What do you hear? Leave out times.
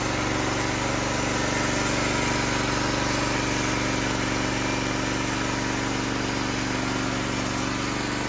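Wood-Mizer LX55 portable band sawmill running on its 14 hp Kohler engine while the band blade saws along a white pine cant, a steady engine drone.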